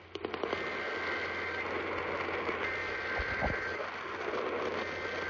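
AM radio tuned to 640 kHz giving out steady static hiss, with a pair of high steady whistle tones that come and go. A few sharp clicks near the start and a couple of low bumps about halfway through.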